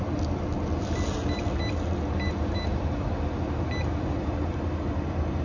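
Fuel-pump keypad beeping as its buttons are pressed: a quick run of short high beeps, then one more about three and a half seconds in, over a steady low hum of idling truck engines.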